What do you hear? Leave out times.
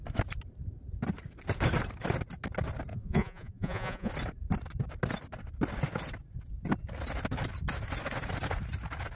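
Small pieces of scrap metal clinking and clattering irregularly as they are handled and dropped into plastic tubs, with some scraping.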